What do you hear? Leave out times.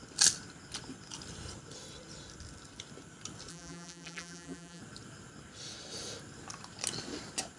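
Pani puri being eaten close to a clip-on microphone: crisp puri shells cracking and being crunched and chewed, with scattered sharp cracks.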